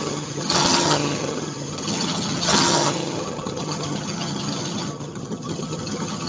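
An old conversion van's engine, just got running again, revved twice, about a half and two and a half seconds in, then idling steadily.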